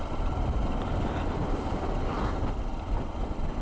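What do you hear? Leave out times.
Motorcycle being ridden at low speed on a rough road, its engine running under a steady rumble of wind on the microphone.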